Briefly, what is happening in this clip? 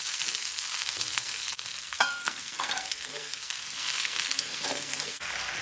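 Chopped onions and green capsicum sizzling in hot oil in a wok.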